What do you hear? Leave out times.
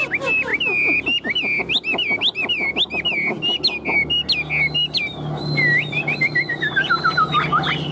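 Chinese hwamei singing: a rapid, varied run of whistled notes.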